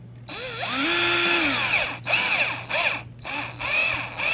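Power drill driving small screws into a plastic RC-truck differential case. One long run of about a second and a half, then several short trigger bursts, the motor whine rising and falling with each.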